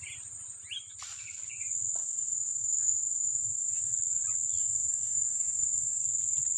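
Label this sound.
insects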